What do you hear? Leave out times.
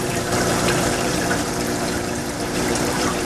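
Saltwater reef aquarium's water circulation: a steady trickling, splashing hiss of moving water over a low, steady hum of running equipment.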